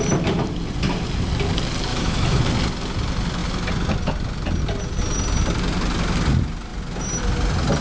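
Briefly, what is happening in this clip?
Caterpillar 320D hydraulic excavator's diesel engine running under load as it digs and swings dirt, with scattered knocks and scrapes from the bucket and soil.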